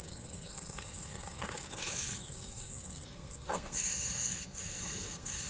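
An insect's high, steady trill that breaks into a fast run of short chirps about halfway through, over a low background rumble. Two sharp clicks, one before the chirping begins and a louder one soon after.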